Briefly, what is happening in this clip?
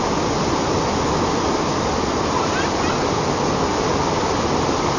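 Heavy rain falling steadily, a dense even hiss, with children splashing through standing water underfoot.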